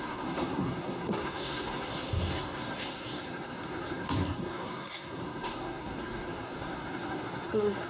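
A few sharp clicks and knocks from small objects handled on a table. The loudest comes about a second in and another about four seconds in, with light rustling between.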